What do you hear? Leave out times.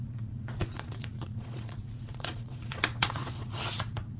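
A small mailed package being opened by hand: irregular short tearing and rustling sounds from the packaging.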